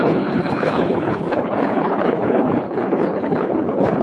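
Steady rumble of a CN diesel-hauled freight train rolling on the line, a noisy roar with faint clicks, mixed with wind on the microphone.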